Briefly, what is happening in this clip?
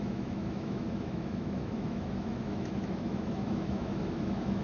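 Electric suburban passenger train running at speed, heard from inside the carriage: a steady low rumble and hum from the wheels on the rails and the running gear.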